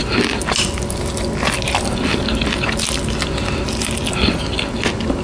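Close-miked mouth sounds of eating sauced bone-in fried chicken: chewing with scattered sharp clicks and smacks, the loudest about half a second in, and fingers being sucked clean.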